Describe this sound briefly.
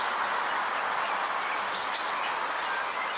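Garden birds: small birds give short, high chirps here and there throughout.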